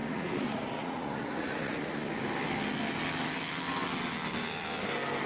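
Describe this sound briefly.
Flat-track racing motorcycle engines at racing speed, with several engine notes rising and falling in pitch as the bikes rev down the straights and ease off into the turns.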